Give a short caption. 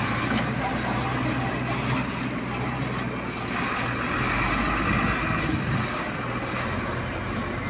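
Diesel engine of a loaded MAN tipper truck running as it drives away, growing gradually fainter.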